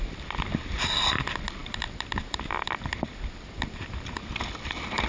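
Mountain bike ridden fast down a dry, rocky dirt trail: tyres rumbling and crunching over loose dirt and stones, with frequent sharp clicks and rattles from the bike.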